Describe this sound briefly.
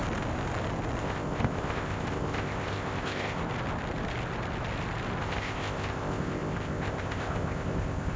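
Harley-Davidson Dyna Street Bob's air-cooled V-twin engine running steadily at highway cruising speed, its exhaust note holding an even pitch, under a constant rush of wind on the microphone.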